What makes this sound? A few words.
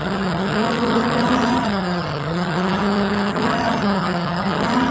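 drone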